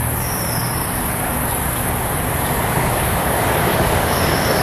Black River, South Haven, Michigan, USA - Black River
Ambient recording from packraft while floating the Black River towards Gerald Ford Freeway.